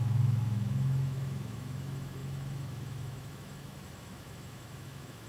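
A low steady rumble, loudest at first and fading gradually away over the next few seconds.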